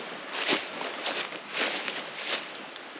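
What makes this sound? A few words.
footsteps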